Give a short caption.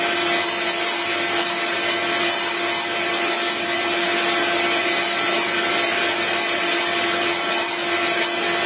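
Small electric motor running at a constant speed: a steady whine over a hiss, with no change in pitch or load.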